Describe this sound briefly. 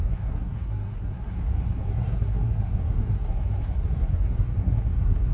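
Steady engine drone and road rumble inside a car's cabin, following a tractor along a road.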